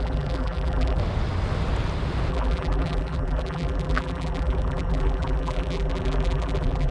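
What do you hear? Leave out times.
Steady wind rumble buffeting the microphone over the rushing wash of waves and surf in a boat inlet.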